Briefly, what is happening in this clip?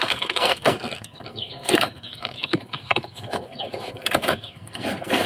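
Repeated, irregular chopping strikes of a blade into bamboo while cutting out a wild bamboo shoot from the clump, with rustling of stems and dry leaves between the blows.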